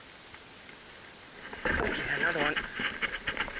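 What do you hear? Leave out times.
Water sloshing and splashing around a wading angler's legs and hands as a snook is released.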